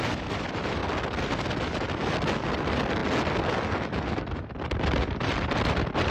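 Heavy wind buffeting the phone's microphone on the outside of a car moving at highway speed. There is a brief lull about four seconds in, then harsher gusts.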